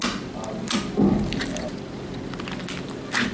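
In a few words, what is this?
slime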